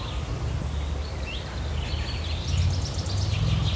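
Outdoor ambience: small birds chirping over a low, steady rumble.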